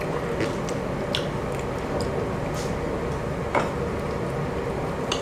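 Close-miked eating sounds: chewing with scattered wet mouth clicks and smacks, and light utensil taps on the tray, over a steady low hum.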